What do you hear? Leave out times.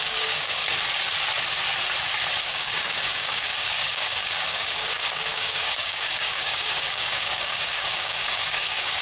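Minced beef and carrot sizzling steadily in a frying pan as sliced cabbage is added.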